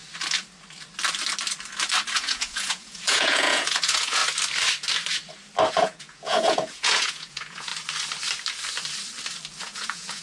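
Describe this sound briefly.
Plastic bag of groundbait flour crinkling and rustling as it is handled and its contents poured out.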